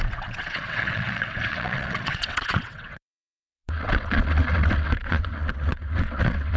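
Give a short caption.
100-litre windsurf board planing at speed over choppy water: a continuous rush of water and spray along the hull with frequent slaps and knocks as it hits the chop, heard from a camera mounted on the board's deck.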